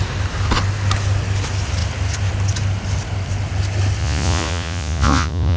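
Small waves washing in at the water's edge and wind on the microphone, under a steady low hum, with a few short sharp clicks; the strongest click comes about four and a half seconds in.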